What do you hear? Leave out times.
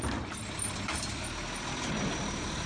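Bridgeport Trinity garbage truck's hydraulic packer compacting yard waste in the hopper.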